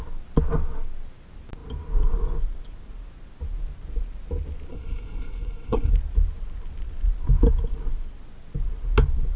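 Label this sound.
hand tools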